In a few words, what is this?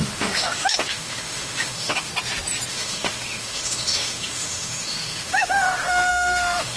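rooster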